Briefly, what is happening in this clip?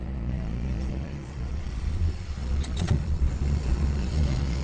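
Heritage tram running along the track, heard from on board.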